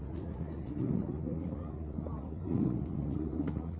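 Indistinct conversation of passing pedestrians, with a few footsteps on the paved path.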